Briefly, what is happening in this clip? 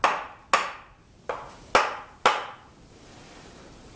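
Wooden mallet rapidly tapping a tight tenon into its mortise, wood on wood.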